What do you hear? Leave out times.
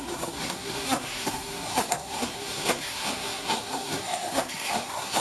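Steam locomotive No. 825, a Southern Railway S15 4-6-0, moving slowly with steam hissing from its cylinders.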